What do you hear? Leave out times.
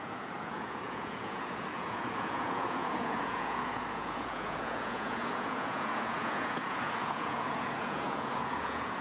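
Steady road traffic noise.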